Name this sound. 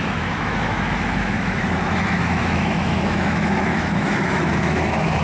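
car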